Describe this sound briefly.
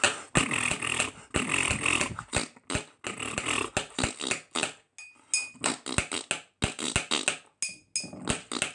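A man beatboxing: fast mouth percussion of sharp clicks and pops mixed with fuller, deeper hits.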